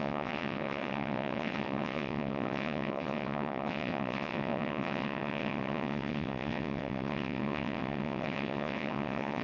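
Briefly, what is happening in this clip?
Red LHB passenger coaches of an express train rolling past at speed. Their wheels clatter over the rail joints in a steady, rapid clickety-clack.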